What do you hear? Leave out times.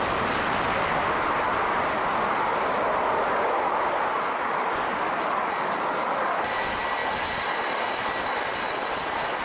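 Twin jet engines of an F/A-18 Super Hornet running on the flight deck.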